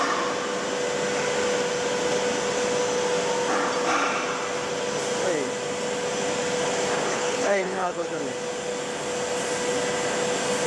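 A 1200 mm rotary-head blown film extrusion machine running: a steady rushing of its blowers and motors with one held hum tone through it.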